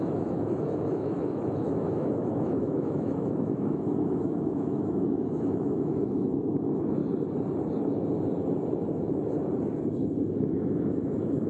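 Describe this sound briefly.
Gas burner of a melting furnace running with a steady rushing noise.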